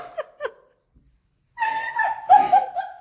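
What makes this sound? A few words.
laughter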